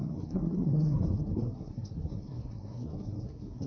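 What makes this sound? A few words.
thunderstorm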